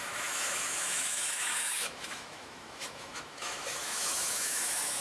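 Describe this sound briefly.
Sandpaper rubbed by hand along a hardened stainless-steel knife blade, scrubbing off heat-treat scale.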